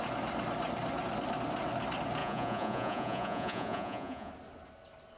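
Milling machine counterboring a bolt hole in a steel lathe-chuck backing plate: loud metal-cutting noise over a steady whine from the spindle. The cutting noise falls away about four seconds in as the cut ends, leaving the spindle running more quietly.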